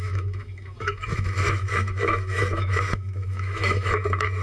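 Metal mounting gear being handled and scraped by hand right at the microphone, with irregular knocks and rattles, over the steady low hum of the vehicle's engine.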